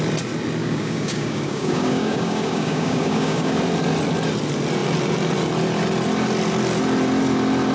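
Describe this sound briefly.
Onboard sound of an ATV engine running while driving, its pitch shifting with the throttle.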